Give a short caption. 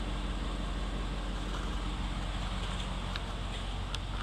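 Ford 6.7-litre Power Stroke turbodiesel V8 idling steadily. Scattered sharp clicks and knocks come in the later part as the rear seat hardware is handled.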